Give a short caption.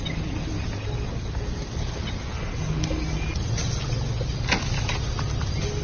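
Steady, shrill insect chorus, one unbroken high-pitched drone, over a faint low rumble.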